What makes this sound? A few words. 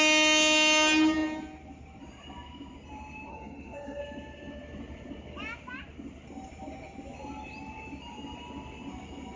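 train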